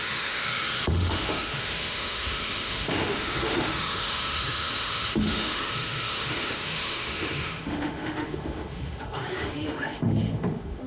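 Electric cattle clippers running with a steady buzz as they shave the hair off a cow's rump, baring the skin so a freeze-branding iron can make good contact. The clippers stop about eight or eight seconds in, with a few knocks along the way.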